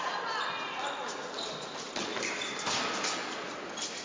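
Fencers' footsteps thudding on the piste as they move in guard, a few sharp steps in the second half, with voices in the background of a large, echoing hall.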